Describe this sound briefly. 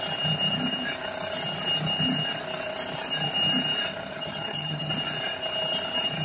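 A vintage tin wind-up merry-go-round toy, about 1956, running on its wound clockwork spring motor: a steady clockwork whirring with a soft, regular low clatter as the carousel turns.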